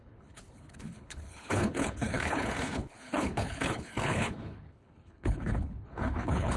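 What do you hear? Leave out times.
Three stretches of loud scraping and rasping work noise with fast irregular clicks. They come from painter's tape being peeled off plastic wall mounts on a plywood wall and a plastic organizer case being set onto the mounts.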